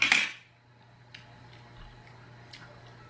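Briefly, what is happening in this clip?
Eating round scad fish by hand from a plate: scattered small clicks and taps as fingers pick the bony fish apart.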